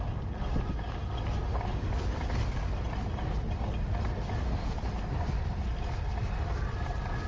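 Cyclocross bike riding fast over a wet, muddy course: a steady rush of wind over the microphone and tyre rumble, with frequent small knocks and rattles from the bike going over rough ground.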